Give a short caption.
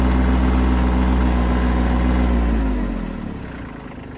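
Craftsman LT1500 riding lawn tractor's engine running steadily.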